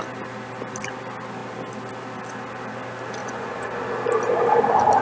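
A person chewing food, with small wet mouth clicks, over a steady faint hum; a louder pitched sound comes in about four and a half seconds in.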